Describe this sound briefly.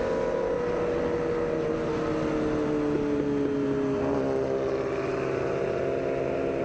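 Sport motorcycle engine running at steady cruise, its note gradually falling as the revs slowly drop, under a continuous rush of wind and road noise while riding.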